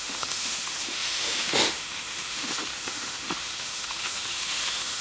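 Burgers and scallops sizzling on aluminium foil over a campfire grate, with a wooden spatula stirring and scraping the foil; one brief louder scrape about one and a half seconds in.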